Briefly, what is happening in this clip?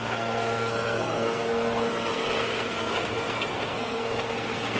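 Gas leaf blower running at high throttle: a steady engine whine under a rush of air that swells and fades as the nozzle is swept around.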